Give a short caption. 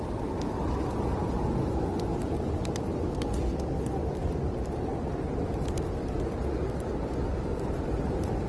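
Steady, deep rush of snowstorm wind, with scattered crackles and pops from a wood fire burning in a fireplace.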